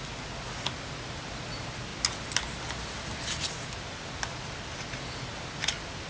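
Scattered small plastic clicks and taps as a partly disassembled Canon PowerShot SX130 IS compact camera is handled and turned over in the hands, over a steady background hiss.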